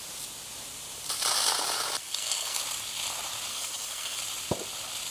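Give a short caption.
Large wood-frame building fire: burning timbers crackling and popping over a steady rush of flame.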